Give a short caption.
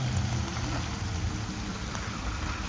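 Light rain falling steadily, an even patter of drops, with a low rumble underneath.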